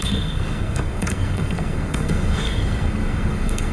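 Computer keyboard being typed on: separate keystrokes clicking irregularly, a few a second, over a faint low hum.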